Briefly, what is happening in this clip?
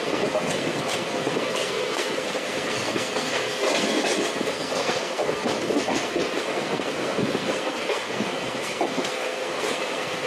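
Express train coaches rolling over the rails, heard from on board: a steady rumble of the wheels with irregular sharp clicks as they run over rail joints and points.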